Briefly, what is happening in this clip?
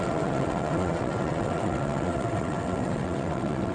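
Engine of a GE CM20EMP (CC206) diesel-electric locomotive running steadily, heard close to its radiator and engine-room grilles.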